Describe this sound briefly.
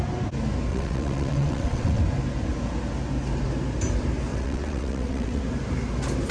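Steady rumble of a light-rail train running, heard from inside the car.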